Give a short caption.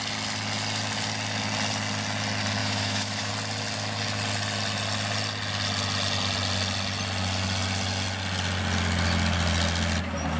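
Fiat 120C crawler tractor's inline six-cylinder diesel engine running steadily under load while pulling a plough.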